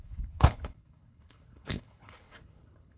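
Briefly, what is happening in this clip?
Irregular series of sharp knocks and clinks, as of hard objects being handled or struck.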